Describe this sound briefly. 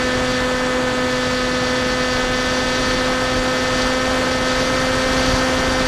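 FPV quadcopter's electric motors and propellers, heard from the onboard camera as a steady whine.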